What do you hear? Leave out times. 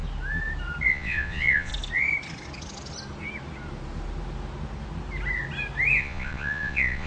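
A small songbird chirping outdoors in two quick runs of short, rapidly rising and falling notes.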